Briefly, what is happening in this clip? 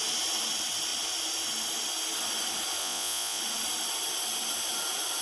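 TIG welding arc on carbon-steel pipe: a steady hiss with a constant high-pitched whine, running evenly without breaks.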